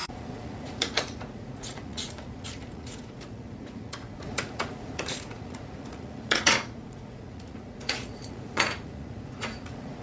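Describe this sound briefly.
CNC router milling aluminum.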